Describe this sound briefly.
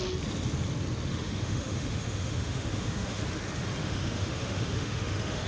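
Steady road traffic noise with a water tanker truck's engine running as it drives off.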